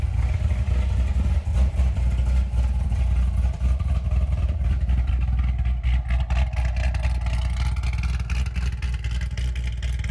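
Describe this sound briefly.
C6 Corvette Z06's 7.0-litre LS7 V8 idling steadily from the exhaust.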